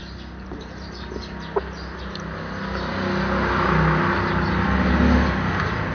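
A passing motor vehicle's engine swells louder through the second half and begins to fade near the end. Before it come small clicks of eating and drinking and a single sharp tap just under two seconds in.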